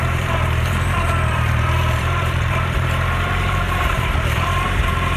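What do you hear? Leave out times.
Old farm tractor's engine running steadily, a constant low drone.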